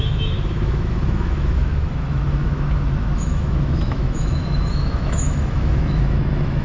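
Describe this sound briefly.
Busy street traffic: a steady rumble of vehicle engines and tyres, with scattered brief high clinks and squeaks.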